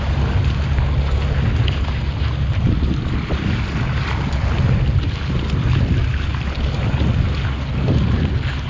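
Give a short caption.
Wind buffeting the microphone: a steady low rumble that runs on without a break.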